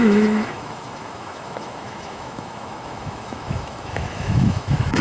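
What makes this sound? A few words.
basketball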